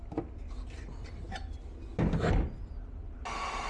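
A plastic plug-in power meter rubbing and scraping against an inverter's AC outlet as it is worked into the socket, with two loud knocks about two seconds in as it seats. Near the end a steady whirring with a hum starts up as an appliance comes on through the meter.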